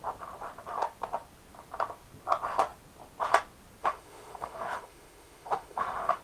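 A Cavalier King Charles Spaniel nosing at a plastic treat-puzzle toy, making irregular short scrapes and clicks, about a dozen of them, as it works at the pieces hiding the treats.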